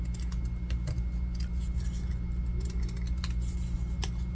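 Scissors cutting paper, snipping around a small paper flower cutout: faint, irregular snips of the blades closing, over a low steady hum.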